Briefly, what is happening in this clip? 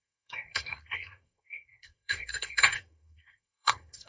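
Close-up chewing and mouth sounds from people eating: irregular wet clicks and smacks that come in short bursts with brief pauses between them.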